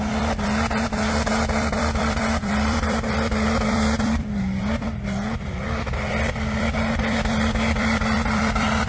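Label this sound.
SUV engine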